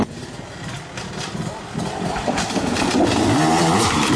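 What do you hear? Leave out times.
Enduro dirt bike engines revving hard and accelerating, their pitch rising and falling with throttle and gear changes as one bike after another rides past.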